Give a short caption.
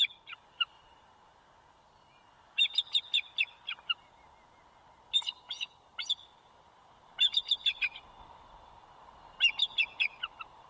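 Adult bald eagle calling.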